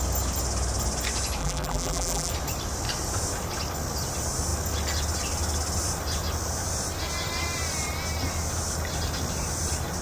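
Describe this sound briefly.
Insects chirring steadily, over a low steady rumble.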